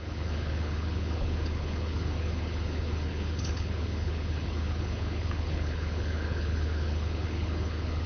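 Steady low hum and even hiss of workshop machinery running, with a couple of faint light clicks about one and a half and three and a half seconds in.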